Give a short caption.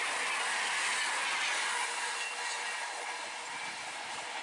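A WAP-7 electric locomotive's horn sounds in three blasts, the last the longest, as the train comes up fast.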